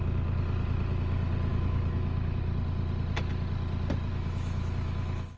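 Kubota KX40 mini excavator's diesel engine idling steadily, with two sharp clicks about three and a half and four seconds in. The sound fades out quickly near the end.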